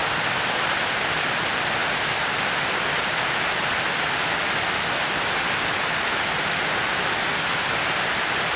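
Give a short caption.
Steady rushing wind noise of a car driving along at speed.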